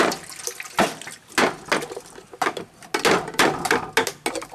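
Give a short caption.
Tin cans being hacked open with a knife blade: rapid, irregular metallic taps and thunks as the blade strikes around the rims of the lids, with the thin tin clinking and ringing briefly.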